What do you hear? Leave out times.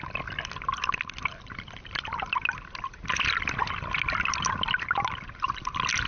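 Sea water sloshing, gurgling and crackling around a camera held at and just under the surface.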